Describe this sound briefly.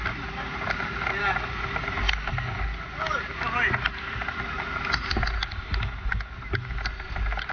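An engine running steadily under indistinct voices, with low wind and handling rumble on the microphone.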